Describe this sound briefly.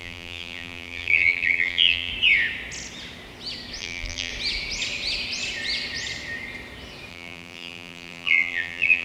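Birds singing: bursts of quick, high chirping trills several times over a faint background.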